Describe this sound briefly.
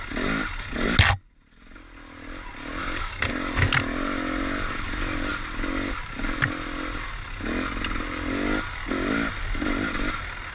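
Dirt bike engine revving up and down while riding a rough singletrack, with clattering knocks from the bike over the trail and brush scraping past.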